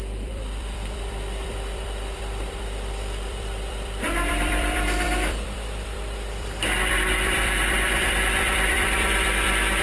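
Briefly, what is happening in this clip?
Tow truck engine idling steadily.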